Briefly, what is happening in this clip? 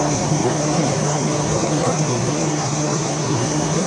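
Steady mechanical hum of shop machinery running, with a few faint light clicks as the cutter on the boring bar is adjusted by hand.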